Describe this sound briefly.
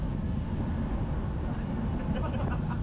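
Steady low rumble of a passenger ship under way, its engines mixed with wind on the open deck.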